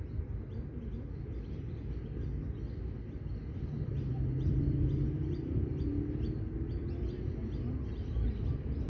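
Outdoor park ambience: a steady low rumble with small birds chirping throughout. A passing engine hum rises out of it from about three and a half to six and a half seconds in, then fades.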